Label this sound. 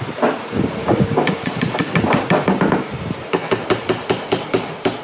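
hammer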